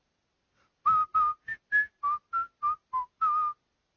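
A person whistling a short tune of nine separate, breathy notes. The tune steps up and then falls back, and the last note is held a little longer.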